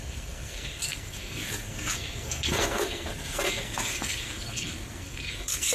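Scattered light metal clinks and knocks of loose engine parts being handled. Near the end a quick, rhythmic scraping starts, like metal being rubbed or filed by hand.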